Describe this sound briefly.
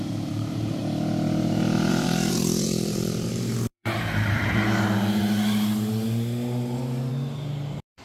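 A run of vehicle pass-bys on a winding road, cut together as short clips that each break off abruptly. It opens with a sport motorcycle's engine climbing in pitch as it accelerates out of a bend. Cars follow, the last a black Audi estate accelerating past with a rising engine note.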